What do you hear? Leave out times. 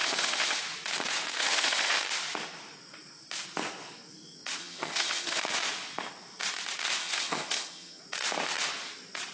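Multi-shot consumer firework cake firing.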